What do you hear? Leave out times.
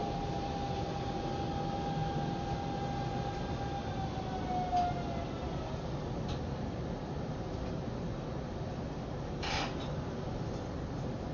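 Hanshin 5500 series electric train running, heard from the driver's cab.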